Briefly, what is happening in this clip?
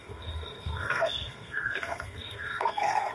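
Metal spoon stirring liquid curry in a clay pot: soft sloshing and scraping, with a few sharp clicks as the spoon strikes the pot.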